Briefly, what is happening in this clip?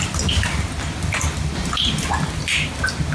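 Water dripping, single drops falling at irregular intervals with short, faint plinks.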